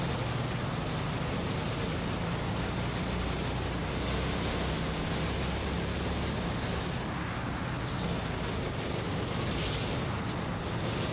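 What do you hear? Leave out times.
Go-kart engine running at racing speed, heard close up from the kart, with wind and road noise on the microphone. Loud and steady, with small rises and falls in the engine note.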